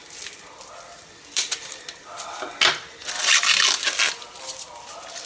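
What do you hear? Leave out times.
Plastic cling wrap being snipped with kitchen shears and peeled off a rolled chicken breast: a couple of sharp snips.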